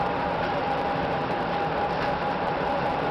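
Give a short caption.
Amtrak passenger train heard from inside the coach while running at speed: a steady rumble of wheels on the rails with a steady whine above it and a few faint clicks.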